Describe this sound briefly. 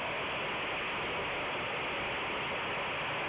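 Torrential downpour of rain and hail falling on roofs: a loud, steady, dense hiss.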